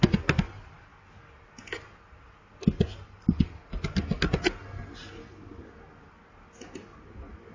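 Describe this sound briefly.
Computer keyboard being typed on in short irregular bursts of keystrokes.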